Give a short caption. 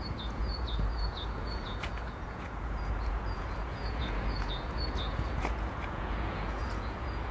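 Outdoor ambience: wind rumbling on the microphone.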